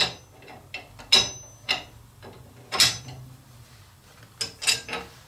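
Steel arbor wrench clinking against a table saw's dado blade and arbor nut: a series of separate, uneven metal clicks and clanks.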